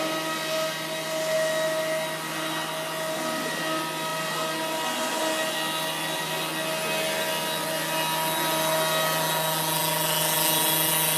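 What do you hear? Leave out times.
HSD spindle of a 5-axis CNC wood router running with a steady whine while its bit mills a wooden blank, a hiss of cutting over the spindle tone.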